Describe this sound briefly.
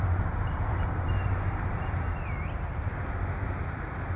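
Outdoor background noise.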